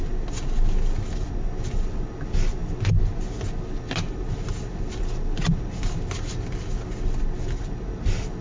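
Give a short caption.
Trading cards (2020-21 NBA Hoops basketball cards) handled one at a time from a stack in the hand, with light flicks and slides of card on card. About five louder dull knocks are scattered through it.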